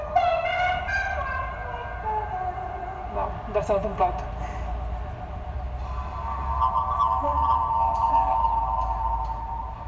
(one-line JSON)
{"title": "Gruia, Klausenburg, Rumänien - Cluj, Fortress Hill project, emotion tube 1", "date": "2014-05-27 09:40:00", "description": "At the temporary sound park exhibition with installation works of students as part of the Fortress Hill project. Here the sound of emotions and thoughts created with the students during the workshop and then arranged for the installation coming out of one tube at the park. In the background traffic and city noise.\nSoundmap Fortress Hill//: Cetatuia - topographic field recordings, sound art installations and social ambiences", "latitude": "46.77", "longitude": "23.58", "altitude": "375", "timezone": "Europe/Bucharest"}